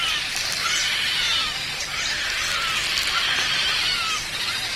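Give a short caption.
Nesting colony of painted storks, the chicks begging: a dense, steady chorus of many short, arching squeaky calls overlapping one another.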